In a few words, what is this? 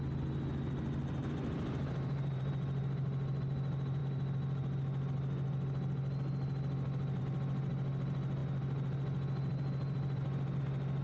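helicopter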